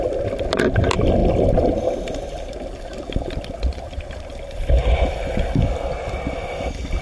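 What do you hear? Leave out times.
Scuba regulator exhaust bubbles heard underwater through a camera's waterproof housing.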